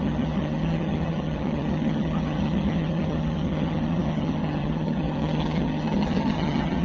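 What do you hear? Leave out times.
JCB 3DX backhoe loader's diesel engine running under load as it digs earth.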